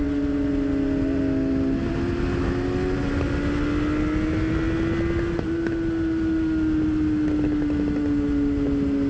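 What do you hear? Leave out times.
Motorcycle engine running at a steady cruise, its note rising and falling gently with the throttle, with other motorcycles' engines heard alongside and wind rushing over the microphone.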